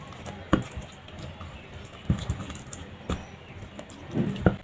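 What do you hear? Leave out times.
Hands rubbing marinade into raw chicken drumsticks in a glass bowl.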